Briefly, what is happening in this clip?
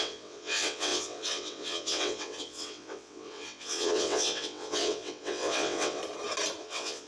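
A utensil stirring and scraping thick reduced milk around a kadai.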